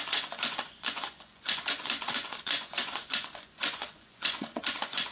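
Typewriter keys clacking: about twenty sharp strokes in uneven quick runs with brief pauses between them.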